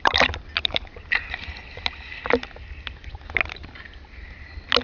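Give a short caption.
Small waves slapping against a GoPro's waterproof housing as it bobs at the sea surface.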